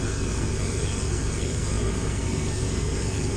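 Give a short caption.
Corded electric pet clipper running steadily as it shaves through a cat's long white coat.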